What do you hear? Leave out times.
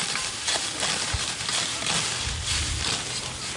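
Hand sickle cutting through dry, ripe wheat stalks.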